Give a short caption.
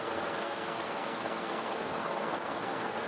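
Steady motor noise with a constant hum that holds one pitch throughout.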